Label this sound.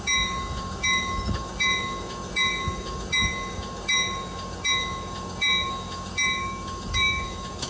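train bell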